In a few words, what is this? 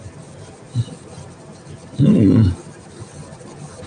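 computer clicks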